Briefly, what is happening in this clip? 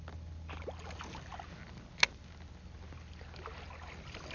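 A hooked largemouth bass thrashing at the water surface.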